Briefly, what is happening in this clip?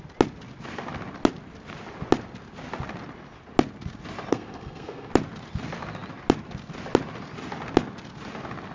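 Fireworks display.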